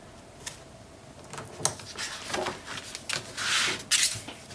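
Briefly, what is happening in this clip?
Sheets of cardstock being handled, shifted and rubbed on a cutting mat.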